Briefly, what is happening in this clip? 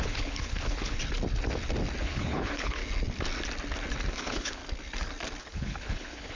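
Mountain bike riding downhill over rock and dirt singletrack, with frequent sharp knocks and rattles as it bounces over rocks. A constant low rumble of wind buffeting the bike-mounted camera's microphone runs under it.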